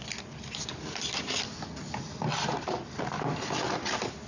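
Hands rummaging in a cardboard box of cosmetics, making a string of short clicks and rustles as packaged items are handled and moved about.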